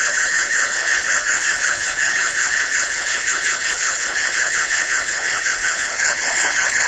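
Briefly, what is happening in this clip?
H0 model freight train rolling along metal track, a steady fine rattle of many wagon wheels, with the Märklin class 86 model steam locomotive's sound decoder playing its steam sound.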